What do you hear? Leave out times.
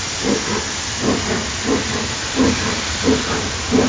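Steam locomotive working a train: a steady hiss of escaping steam over its exhaust beats, which start slow and faint.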